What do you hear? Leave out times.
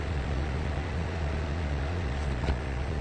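A steady low mechanical hum.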